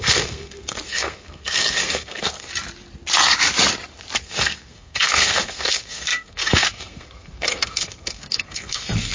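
Crunching and rustling of dry soil and a paper sack being handled at a pit of stored turnips, then a quick run of sharp clicks and knocks as the steel bowl of turnips is moved, with one dull thump just before.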